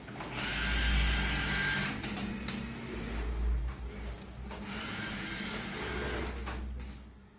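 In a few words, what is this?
sewing machine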